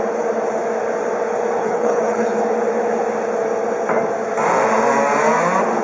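Humber plastic-belt spiral freezer running: steady motor hum with the rattle of the spiral conveyor belt. About three and a half seconds in there is a click, then a louder stretch of wavering whine for over a second.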